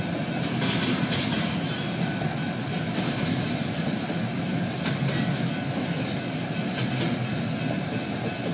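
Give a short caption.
Double-stack container well cars rolling past: a steady rumble and rattle.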